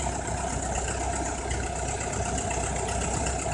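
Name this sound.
bulldozer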